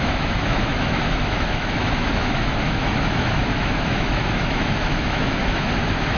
Sakura no Taki. Water is going down constantly.
Here is the place to see the scenery.Are prohibited, such as fishing.
Hokkaido Prefecture, Shari District, Kiyosato 道道1115号線